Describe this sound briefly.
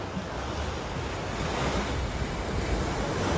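Small waves breaking and washing up a sandy beach.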